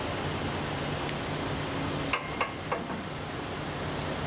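A vehicle engine running steadily, with three sharp knocks about halfway through.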